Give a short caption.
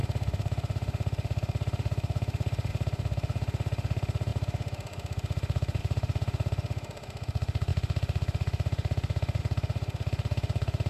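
A small engine running steadily at a constant speed, loud and unvarying, with brief drops in level a few times.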